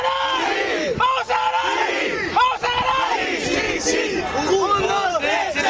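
A huddled group of teenage male footballers shouting together in a loud team battle cry, many voices overlapping in a run of rising-and-falling shouts.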